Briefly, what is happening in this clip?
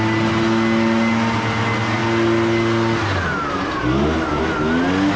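Handheld leaf blower running loud and steady, its motor speed dropping and picking back up several times.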